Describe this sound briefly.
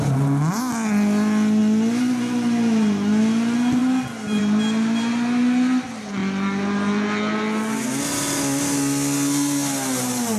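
Rally cars driven flat out on special stages: engines revving hard, pitch climbing and dropping again and again through gear changes and lifts off the throttle.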